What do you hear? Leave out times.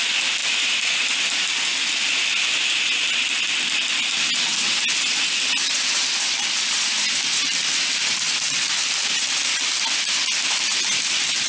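Model freight train running on layout track: a steady rattling hiss of small metal wheels rolling over the rails.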